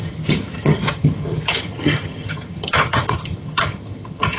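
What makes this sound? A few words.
power drill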